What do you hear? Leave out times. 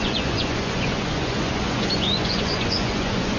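Forest ambience: a steady background hiss with small birds chirping in quick bursts of short high notes, coming and going throughout.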